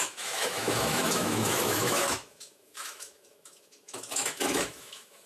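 Cardboard box of stretched canvases being opened by hand: a loud rasp of cardboard lasting about two seconds, followed by lighter rustling and knocks of the cardboard being handled.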